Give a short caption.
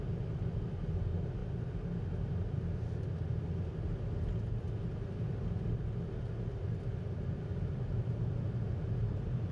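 Engine and road noise of a car driving along a winding mountain highway: a steady low rumble that holds even throughout.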